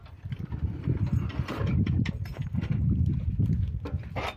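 Irregular knocks, clatter and rustling of a camel being hitched between the iron shafts of a camel cart, over a steady low rumble.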